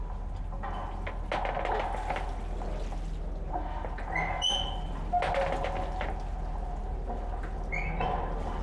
undulating chain...coast guard wharf at Donghae...
강원도, 대한민국, 25 October 2021